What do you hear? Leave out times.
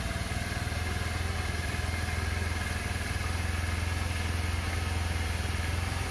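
Automatic scooter's single-cylinder engine running, heard close to the exhaust muffler.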